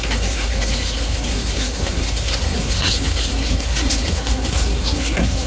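A steady hiss over a low hum, with scattered light clicks and taps of forks on a plate as spaghetti is eaten.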